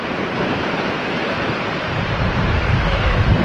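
Boeing 737's twin jet engines at takeoff thrust as the airliner rolls and lifts off: a steady, loud rushing noise with a deep rumble swelling about two and a half seconds in.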